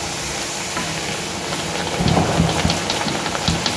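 Rose cookie batter frying on the mould in hot oil, a steady sizzle as the mould is shaken in the kadai. From about two seconds in there are light knocks and crackles.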